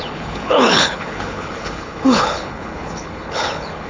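A man groaning and gasping as he is woken: a loud groan falling in pitch about a second in, and a shorter, softer one a little past two seconds.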